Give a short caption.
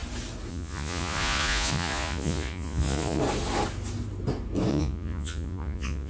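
Soft close-up eating and drinking sounds from a mukbang meal of soup and a grilled cheese sandwich.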